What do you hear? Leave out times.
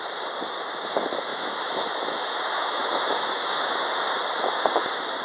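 Beach ambience.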